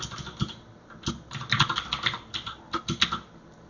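Computer keyboard typing, faint: runs of quick keystrokes with short pauses between them as a word is typed out.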